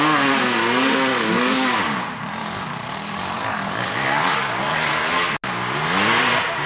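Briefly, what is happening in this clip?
500cc ATV engine revving hard up a hillclimb, its pitch rising and falling again and again as the throttle works.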